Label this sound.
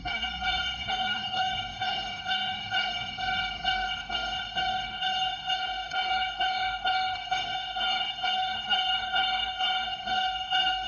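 level crossing bell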